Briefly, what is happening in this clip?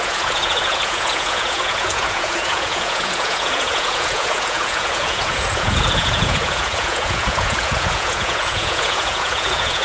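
A shallow river running over stones: a steady rushing of water.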